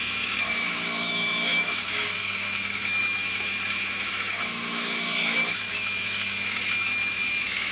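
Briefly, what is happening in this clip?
Table saw running steadily.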